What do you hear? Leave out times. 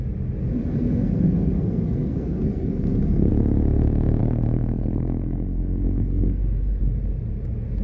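Vehicle driving through floodwater covering the road: a steady rumble of tyres and engine with water spraying up against the windshield and body, swelling in waves.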